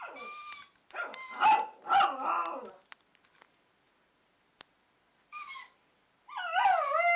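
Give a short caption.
Chihuahua howling in answer to a squeaky toy sound played over a Skype call through the computer's speakers.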